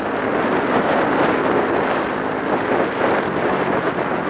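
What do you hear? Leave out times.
Dirt bike engine running while riding, its pitch rising and falling with throttle and gear changes, over steady rushing noise.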